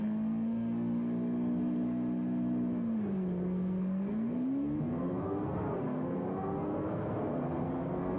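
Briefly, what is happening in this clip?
Engine of a 350 Superbike-class race motorcycle, heard onboard. It holds a steady note.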